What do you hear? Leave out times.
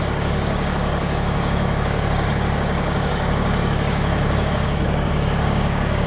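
John Deere 1020 tractor engine idling steadily.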